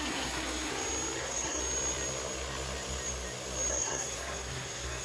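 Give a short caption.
Six-rotor agricultural spray drone's propellers buzzing in flight, a steady multi-tone whine.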